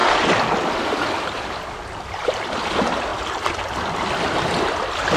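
Small waves washing in and splashing over the stones of a rocky shoreline at the water's edge.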